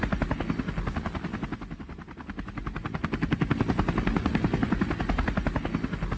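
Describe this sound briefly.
Helicopter running, its rotor blades chopping in a fast, even beat.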